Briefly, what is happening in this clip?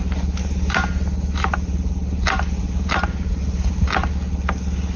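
A handful of sharp, separate clicks or pops, spaced irregularly, over a steady low hum.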